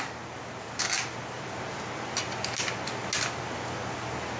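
About six sharp, irregularly spaced clicks and knocks from hands working on a Marlin Model 795 .22 rifle during reassembly, the loudest right at the start and a close pair about a second in.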